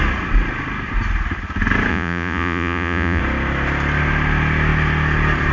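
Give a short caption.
CFMOTO CForce 500S ATV's single-cylinder engine running as it is ridden.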